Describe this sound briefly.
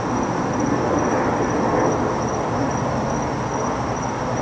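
Crickets trilling steadily in one unbroken high-pitched tone, over a constant low rumble of background noise.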